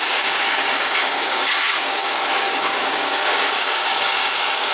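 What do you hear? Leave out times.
Oxy-acetylene cutting torch on a Harris automatic torch handle, hissing steadily as it cuts steel, with a few short crackles early in the cut.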